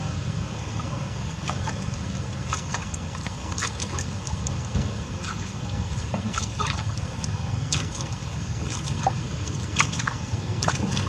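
Macaques drinking from a clay water jar: faint, irregular small splashes and lapping sounds at the water's surface.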